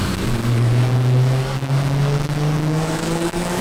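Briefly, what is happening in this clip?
Big-single-turbo 2JZ-GTE inline-six in a Nissan Cefiro making a full-load dyno pull.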